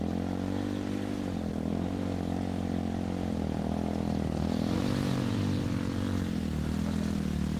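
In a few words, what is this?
dirt bike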